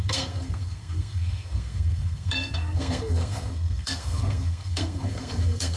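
Utensil stirring food frying in a metal pot on a gas stove, scraping and knocking against the pot with about five sharp clinks, some ringing briefly. A steady low hum runs underneath.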